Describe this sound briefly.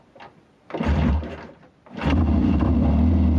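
1971 Triumph Bonneville T120R's 650 cc parallel-twin engine being kick-started.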